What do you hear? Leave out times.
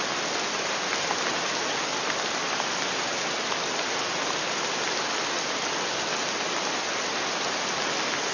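Steady rain falling on a surface, an even hiss of drops.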